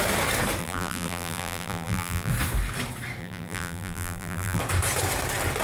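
Dogs' paws scrabbling and padding on a plastic runner over carpet as they dash about after a toy, with a sharp click about half a second in and scattered light taps and thumps after.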